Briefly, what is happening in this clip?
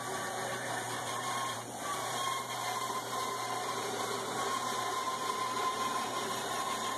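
Homemade band saw running, its blade cutting through a thick wooden board along a marked curve. The motor hum and blade whine are steady.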